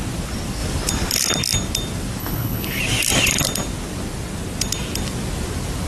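Spinning fishing reel ratcheting in two short bursts about a second and a half apart, then a few light clicks, as a hooked fish is reeled in.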